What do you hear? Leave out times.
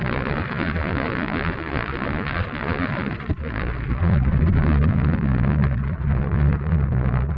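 Wind buffeting a phone's microphone: a steady, rough rushing noise that flutters constantly.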